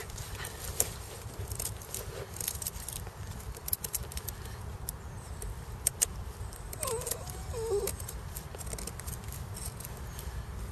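Ka-Bar USN Mark 1 knife blade shaving curls down a wooden stick to make a feather stick, a run of crisp scraping clicks and crackles with each stroke. A short wavering tone comes in about seven and a half seconds in.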